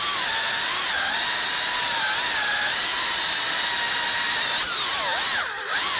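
Tiny whoop FPV drone's motors whining at high speed, the pitch rising and falling with the throttle. Just before the end the sound drops away briefly and then spools back up.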